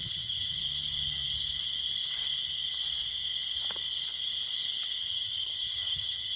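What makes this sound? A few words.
crickets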